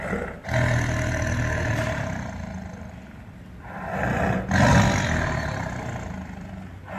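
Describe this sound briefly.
Tiger roaring and growling: a long series of loud calls, one after another with short breaks between them.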